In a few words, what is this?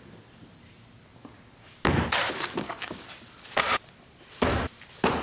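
impact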